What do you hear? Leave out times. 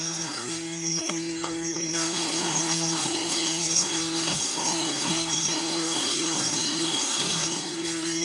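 A workshop power tool's electric motor running steadily with a constant low hum.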